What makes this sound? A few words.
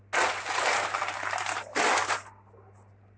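plastic bag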